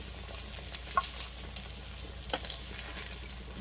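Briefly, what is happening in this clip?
Battered minari (Korean water parsley) and vegetable pancake sizzling in hot oil in a nonstick frying pan.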